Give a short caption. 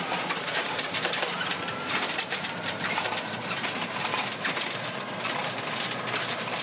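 Small vehicle's engine running steadily while driving along, heard from aboard, with road noise and irregular rattles.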